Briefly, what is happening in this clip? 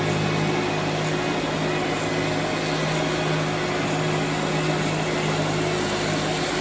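Steady low hum with an even hiss over it, unchanging throughout: background room noise, with no distinct event.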